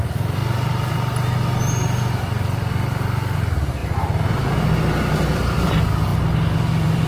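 A motor vehicle engine running close by: a steady low hum whose pitch shifts slightly about four seconds in.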